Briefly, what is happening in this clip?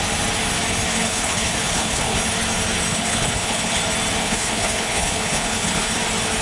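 Large band sawmill cutting through a thick timber block: a loud, steady sawing noise from the blade in the wood.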